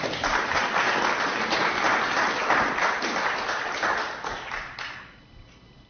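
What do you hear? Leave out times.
Audience applauding.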